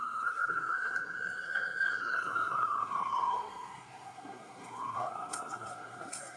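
Siren wailing, one slow rise and fall in pitch over about five seconds, then rising again with a second overlapping wail in the last couple of seconds. A few sharp scissor snips sound near the end.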